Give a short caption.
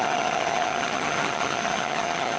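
Interior running noise of a Seibu 6000 series renewal electric train car: steady rumble of wheels on track, with steady whining tones from its GTO-inverter traction equipment.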